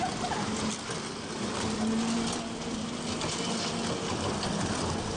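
Small kiddie-ride trucks running along their track: a steady mechanical drone with scattered clicks and knocks, and a faint hum about two seconds in.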